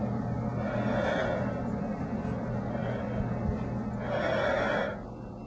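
A person breathing heavily: long rushing breaths every second or two, the loudest about four and a half seconds in, over a low steady hum.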